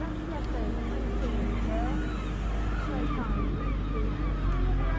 Ribena Girl - The Cross, Worcester, UK
A girl advertises a soft drink in the busy pedestrian area of the city.